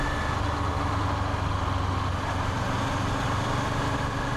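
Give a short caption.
Honda CBR500R's parallel-twin engine running under way, heard from a camera mounted on the fuel tank.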